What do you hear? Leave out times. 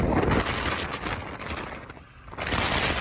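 Hyundai i20's 1.2-litre petrol engine accelerating hard under full throttle, heard from inside the cabin.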